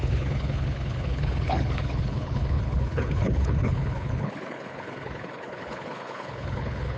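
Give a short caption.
Boat engine running with a steady low drone as the boat motors over calm water, with a few light knocks.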